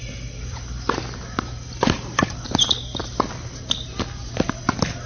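A tennis rally on a hard court: a string of sharp knocks as the ball is struck by rackets and bounces on the court, along with players' footsteps. The loudest knock comes about two seconds in, and there is a brief high squeak a little after it.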